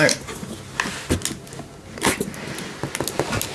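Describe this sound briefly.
Cardboard carton being handled while a heavy plastic monster box of silver coins is worked loose and lifted out: cardboard rustling and scraping with scattered clicks and knocks.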